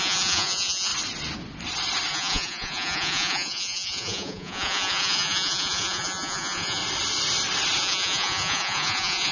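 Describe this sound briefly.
Assist gas hissing through a laser cutting head's nozzle as it cuts sheet metal.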